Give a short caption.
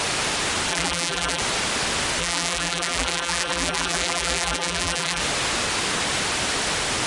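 Loud, steady static hiss, even across all pitches and unchanging throughout, with no commentary or crowd sound beneath it: the audio track has been replaced by pure noise.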